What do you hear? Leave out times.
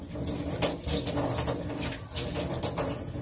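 Kitchen tap running into a sink.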